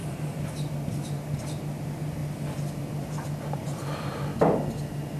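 Whiteboard marker drawing a series of short dashes on a whiteboard, each stroke a small dry scratch, over a steady low hum. About four and a half seconds in, a brief louder sound sweeps down in pitch.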